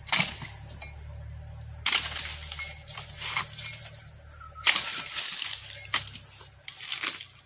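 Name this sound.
pruning chisel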